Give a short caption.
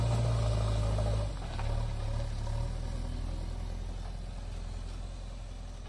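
JCB 3DX backhoe loader's diesel engine running while its front bucket digs and lifts soil.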